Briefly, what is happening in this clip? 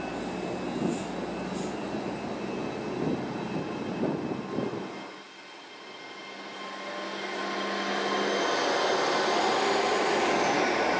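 GWR Intercity Express Train (Class 800-series) passing a station.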